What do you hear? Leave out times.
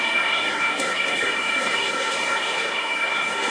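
Metra bi-level commuter train rolling slowly past, pulling out.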